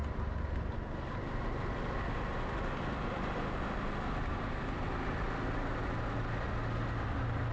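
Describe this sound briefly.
Motorcycle engine running under way, heard from the rider's seat with wind noise.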